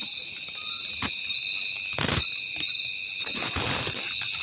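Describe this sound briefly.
Night insect chorus: a steady high-pitched trill without pause, with a few sharp knocks on top.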